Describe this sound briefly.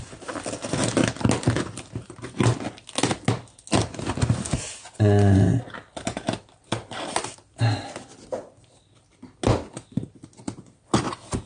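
Packing tape on a cardboard box being slit with a craft knife and the box torn open: a run of irregular scrapes, rips and crinkles of tape and cardboard.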